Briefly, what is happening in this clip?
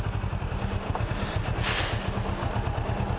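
Kawasaki Ninja motorcycle engine idling steadily, a rapid, even low exhaust pulse.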